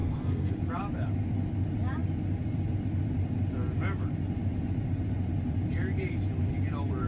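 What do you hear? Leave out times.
Farm machine's engine running steadily, a constant low drone heard from inside the closed cab, with faint voices over it now and then.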